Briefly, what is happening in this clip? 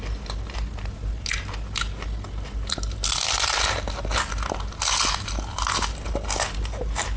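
Close-miked crunching and chewing of pani puri, the crisp puri shells cracking between the teeth in many short sharp crunches, with a few louder rushes of noise now and then, over a steady low hum.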